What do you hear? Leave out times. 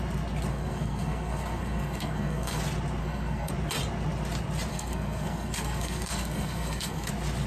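Wrapping crinkling and rustling as a fishing rod is unwrapped by hand.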